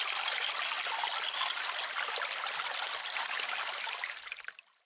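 Running, trickling water with many small splashes, starting suddenly and fading out over its last half second or so.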